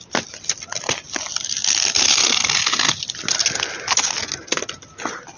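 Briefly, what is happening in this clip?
Footsteps crunching through snow.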